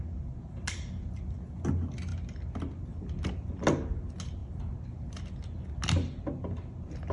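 Snap-together plastic pieces of a brick-built toy monster truck clicking and rattling as they are pulled apart and handled: light clicks at uneven intervals, about a dozen in all.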